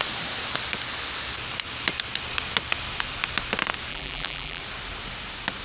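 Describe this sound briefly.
Seaweed steaming and sizzling on fire-heated rocks over a pile of seafood.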